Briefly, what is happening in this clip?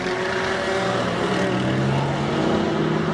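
Several racing kart engines running at speed on the circuit, their pitch rising and falling as the drivers accelerate through the bends.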